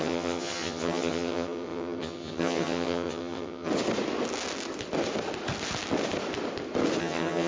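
Consumer aerial fireworks bursting in quick succession: about six loud bangs one to two seconds apart, with crackling and pops between them.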